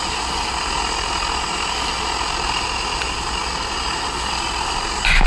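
Optimus Hunter camping stove burning under a pot of water at a rolling boil: a steady hiss. Near the end the metal pot lid is lifted off with a short clatter and one sharp metallic clink.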